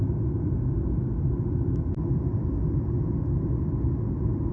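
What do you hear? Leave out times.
Steady rumble of airflow and engines inside the cabin of a Boeing 737 MAX 9 airliner.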